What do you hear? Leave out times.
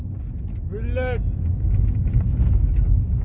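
Steady low engine and road rumble inside a moving car's cabin.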